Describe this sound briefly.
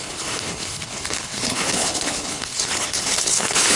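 Crinkling and rustling of handled material, broken by scattered small clicks and knocks.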